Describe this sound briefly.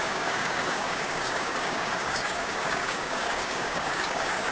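Steady rain falling, an even, unbroken hiss of drops with no pauses.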